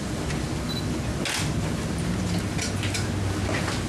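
A few short, sharp clicks, the strongest about one and a half seconds in, then a close pair and one more near the end, over a low steady room hum.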